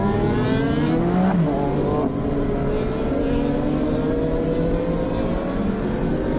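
Motorcycle engine accelerating hard, its pitch climbing steeply, then dropping at a gear change about a second in and climbing again more slowly, over low wind rush.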